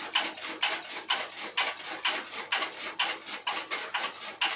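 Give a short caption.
Motor-driven flywheel chaff cutter chopping green fodder stalks fed in by hand.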